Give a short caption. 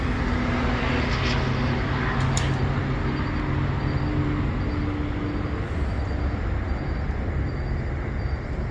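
Outdoor street ambience: a steady low rumble of road traffic.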